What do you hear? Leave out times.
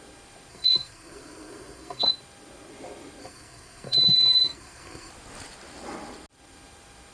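Control panel of an ASDA George 1000 W electric pressure cooker beeping with each button press.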